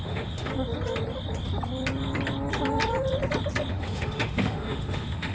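Backyard hens clucking and murmuring in drawn-out, wavering notes, over a steady run of short clicks and taps.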